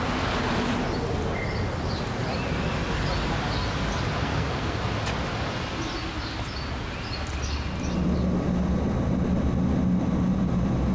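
Outdoor ambience: a low rumble with small birds chirping. About seven and a half seconds in it changes to a louder, steadier low hum.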